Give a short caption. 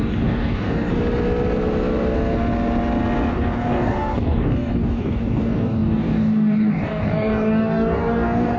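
Aprilia Tuono V4 Factory's V4 engine at racing speed, heard from onboard, revving up through the gears in repeated rising sweeps, each dropping back at a shift before climbing again.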